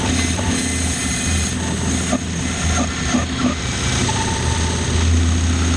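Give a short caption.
Grizzly G0513 17-inch bandsaw ripping a wet mesquite log: a steady motor hum under the blade's cutting noise, the green wood hard to push through.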